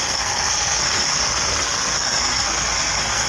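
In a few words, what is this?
truck engine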